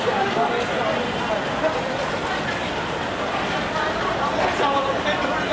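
Voices talking and calling on a busy station platform, over the steady rolling noise of passenger train coaches moving slowly past.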